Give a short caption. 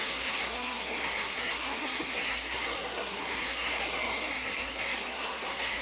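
JR Freight EH500 electric locomotive passing at speed with a long container freight train.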